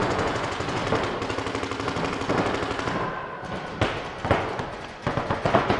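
Paintball markers firing in rapid strings, many shots a second, echoing in a large indoor hall; the fire thins to scattered single shots in the last few seconds.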